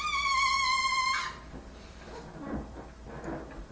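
A rubber balloon's stretched neck squealing as air escapes through it: one high, steady, slightly wavering squeal lasting a little over a second near the start.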